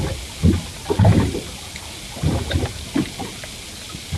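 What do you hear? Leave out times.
Small boat adrift on calm open sea: water lapping and sloshing against the hull, with wind rushing on the microphone. It comes in irregular low rushes and thuds.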